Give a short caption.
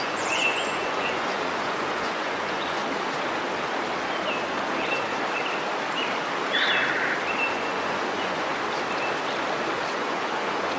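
Steady rush of a waterfall, with songbirds chirping and calling over it now and then, including a quick trill later on: a recorded waterfall-and-birdsong relaxation ambience.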